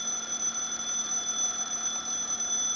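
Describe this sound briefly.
Railroad crossing warning bell ringing steadily and without a break.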